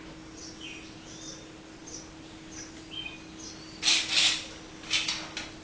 weltvogelpark walsrode, paradieshalle - paradieshalle, september 2010